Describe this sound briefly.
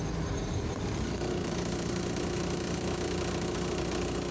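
MAZ-203 city bus pulling away and driving, heard from inside: the engine runs steadily and changes pitch several times as it gets under way.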